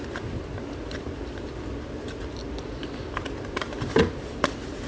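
Trading cards being handled and flipped through by hand: soft clicks and snaps of the card stock, more frequent in the second half, with two sharper clicks about four seconds in, over a low steady room hum.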